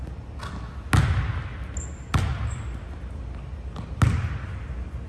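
A basketball bouncing on a hardwood gym floor. There are three loud bounces, about one, two and four seconds in, each ringing on in the big hall.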